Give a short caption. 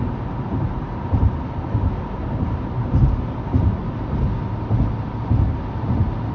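Road noise inside a car cruising on a highway: a steady low rumble of tyres and engine that swells and dips slightly.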